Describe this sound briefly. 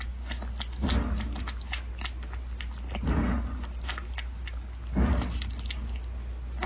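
Brown-tabby-and-white kitten eating wet cat food from a ceramic bowl: soft, quick chewing and mouth clicks.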